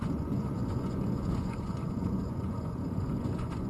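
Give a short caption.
Steady wind buffeting and road rumble from a moving bicycle, picked up by a handlebar-mounted action camera.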